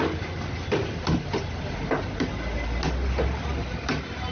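Heavy knife chopping chunks of trevally on a wooden board: sharp, irregular knocks about two a second, over a steady low hum.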